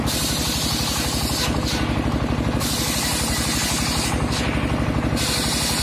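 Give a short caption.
Homemade engine-driven circular saw ripping a rain-tree (trembesi) slab.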